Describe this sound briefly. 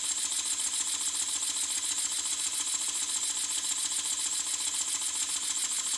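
PM Research #3 horizontal model steam engine running on compressed air: a steady, rapid string of hissing exhaust puffs as the air is let out of the cylinder.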